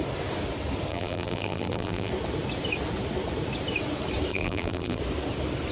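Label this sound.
bird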